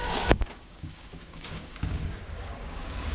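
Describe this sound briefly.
Scattered knocks, taps and rustling from a paintball player's gear and movement.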